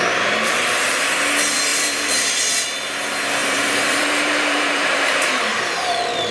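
Evolution 10-inch sliding miter saw with its 24-tooth blade winding up with a rising whine, then cutting down through a 2x4 with nails in it. Near the end the motor spins down with a falling whine.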